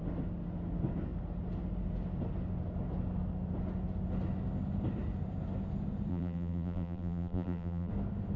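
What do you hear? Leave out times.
Diesel railcar running along the line, heard from inside the passenger cabin: a steady engine drone with the wheels clicking over rail joints.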